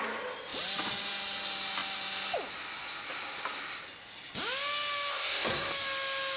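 Power drill motor spinning up and running at a steady pitch for about two seconds, then winding down. It spins up again about four and a half seconds in and runs on, with a sharp click about a second after the second start.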